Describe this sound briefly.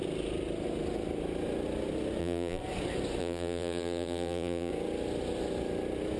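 Go-kart engine heard from on board, revving up on the straights and dropping back into the corners. Its pitch climbs and falls again several times.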